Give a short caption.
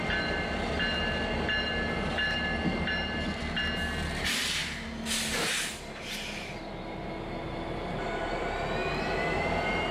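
Diesel freight train running, with a constant low rumble and several steady high-pitched whining tones.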